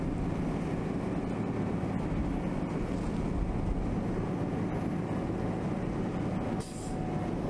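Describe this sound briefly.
Water truck's Cummins ISC diesel engine running steadily, driving its PTO spray pump, with the hiss of a water jet from the rear spray nozzle.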